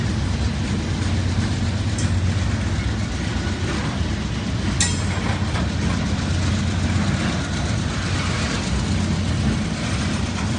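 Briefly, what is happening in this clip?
A freight train rolling past.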